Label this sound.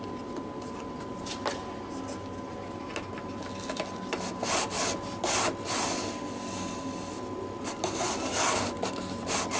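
wood rubbing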